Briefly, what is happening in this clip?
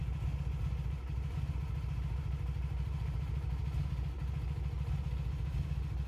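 Honda Magna VF750C's liquid-cooled V4 engine idling. Its idle is one the owner calls all over the place, which he puts down to carburetors out of sync.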